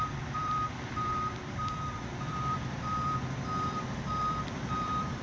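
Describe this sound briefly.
Heavy diesel vehicle running and pulling out of muddy ruts.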